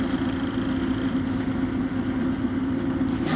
Sound effects > Vehicles
final bus 29
bus, finland, hervanta